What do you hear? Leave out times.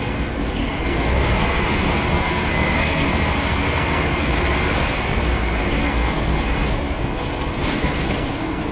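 Scania CN94UB single-decker bus heard from inside the saloon while under way: its 9-litre five-cylinder diesel engine drones steadily, with a low rumble and a whine that rises and falls.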